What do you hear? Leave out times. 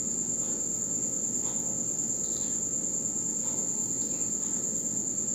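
A cricket trilling in one unbroken high-pitched tone, with faint crunchy chewing clicks from someone eating a fried turon.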